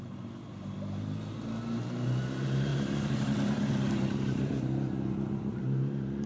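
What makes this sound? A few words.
vehicle engine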